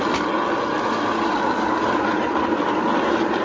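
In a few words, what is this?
rail trolley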